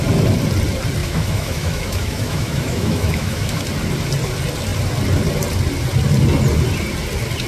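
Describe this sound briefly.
Steady rain falling.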